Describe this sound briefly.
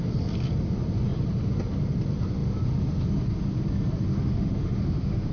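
Steady low cabin roar of a Boeing 777-300 on its landing approach: the jet engines and the rush of air along the fuselage, heard from inside the cabin.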